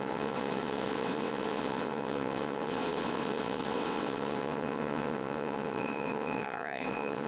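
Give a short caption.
Steady hum of a CO2 laser engraver's running support machines, its water chiller, air assist and exhaust fan, while the laser burns a test mark on a tumbler turning on the rotary.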